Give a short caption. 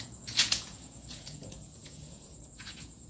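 Scattered crackles and pops from a small open wood fire with meat frying in a pan over it.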